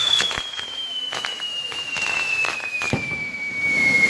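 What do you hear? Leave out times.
Firework castillo burning.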